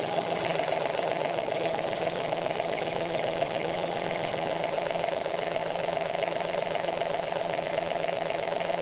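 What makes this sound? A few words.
tractor engine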